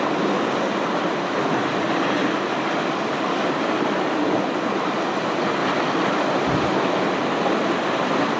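Ocean surf washing on the beach: a steady, even hiss of waves with no single breaker standing out.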